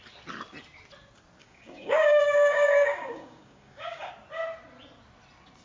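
Puppy yelping: one long, steady-pitched whining cry about two seconds in, then two short yelps a second or so later.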